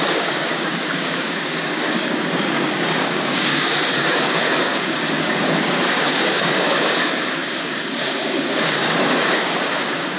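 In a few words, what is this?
waves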